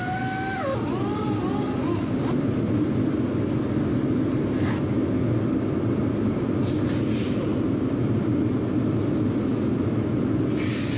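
Pneumatic cutoff tool with a small abrasive disc cutting sheet metal: a whine that rises and then drops about half a second in, then a steady harsh grinding as the wheel cuts.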